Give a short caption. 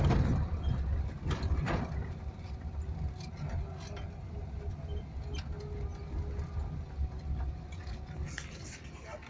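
Maruti Omni van's three-cylinder petrol engine running as the van drives a rough dirt track, heard from inside the cabin, with the body rattling and knocking over the bumps.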